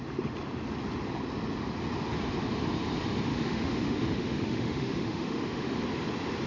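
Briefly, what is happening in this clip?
Ocean surf breaking and washing up a sandy beach.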